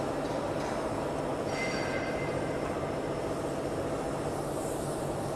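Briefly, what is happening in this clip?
Sheet-metal roll forming line running steadily as a steel sound-barrier panel moves through its roller stands.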